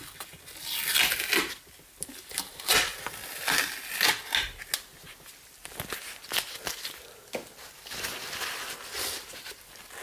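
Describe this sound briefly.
Tape ripped off the top of a steel fuel tank.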